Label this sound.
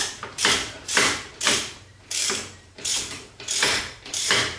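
socket wrench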